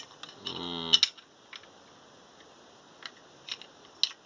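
Scattered sharp clicks and knocks of a motorcycle phone holder's hard plastic ball-joint mount being turned over and fitted together by hand, with a brief vocal sound about a second in.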